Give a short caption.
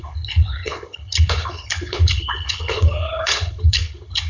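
Close-miked wet chewing and lip-smacking: a string of short, sharp mouth clicks while eating boiled pork leg and fried fish with rice by hand, over a low hum.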